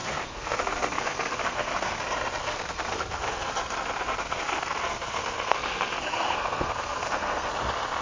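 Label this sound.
expanding foam can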